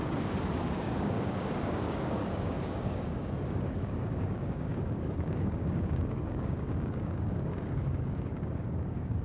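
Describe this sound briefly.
Rocket launch: a sudden start.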